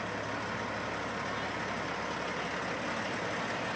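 Semi-truck's diesel engine running steadily as it drives past at close range, pulling a loaded flatbed trailer.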